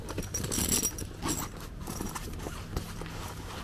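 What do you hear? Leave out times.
Handling sounds of a bike bag's shoulder strap being pulled out of its storage compartment.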